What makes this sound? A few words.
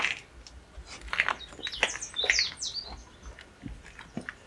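bird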